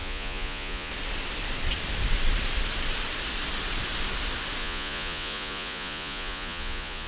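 Rain falling in a forest: a steady hiss, swelling a little around the middle, with an uneven low rumble underneath.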